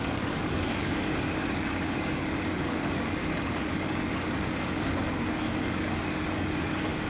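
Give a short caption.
MSRTC sleeper bus engine and road noise heard from the driver's cab, a steady drone while cruising on the highway.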